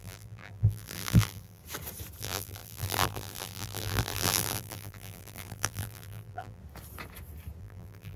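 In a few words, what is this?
paper rustling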